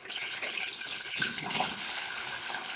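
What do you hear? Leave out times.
Several sharp clacks from a hand-pushed plunger-type French fry cutter as raw potato is pressed through its blade grid into sticks.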